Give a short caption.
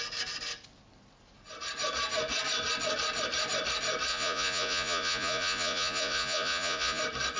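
A hand file rasps back and forth on a small steel part in a vise, in quick even strokes.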